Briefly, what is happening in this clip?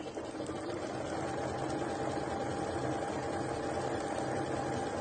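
Usha Janome Dream Maker 120 computerized sewing machine stitching a programmed pattern.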